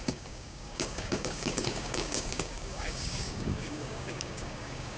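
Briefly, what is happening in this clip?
Lesli Turbo Steak 70-shot firework battery firing.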